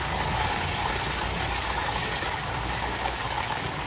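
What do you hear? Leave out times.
Steady splashing of water pouring from a pipe into a koi pond, with a low, constant hum underneath.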